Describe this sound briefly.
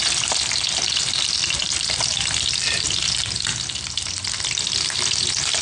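Dried salted fish (daing) frying in a pan of hot oil.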